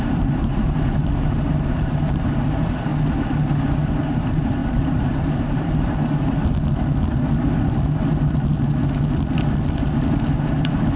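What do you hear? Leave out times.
Road bike tyres rolling on the road at speed: a loud, steady, low hum.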